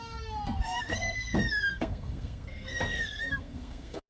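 A toddler whining and crying in three high, drawn-out cries, each falling slightly in pitch; the child is upset.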